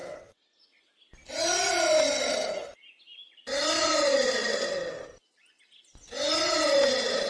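Anteater calling: a series of drawn-out calls, each about a second and a half long, whose pitch rises and then falls. They come about every two and a half seconds, with three full calls after the tail end of one at the very start.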